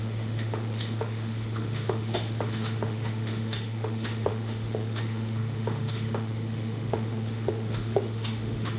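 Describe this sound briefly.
A person eating by hand, biting and chewing braised pork on the bone, with scattered wet smacks and clicks from the mouth and hands. A steady low hum runs underneath.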